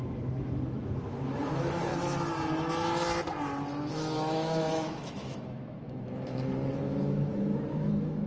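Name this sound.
race car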